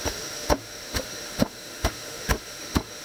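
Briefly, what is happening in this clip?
Wooden pestle pounding palm nut fruits in a wooden mortar, crushing the fleshy fruits to loosen the pulp from the nuts.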